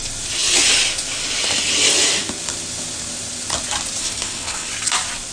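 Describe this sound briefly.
Food-prep handling sounds: several sharp clicks and knocks of utensils or containers.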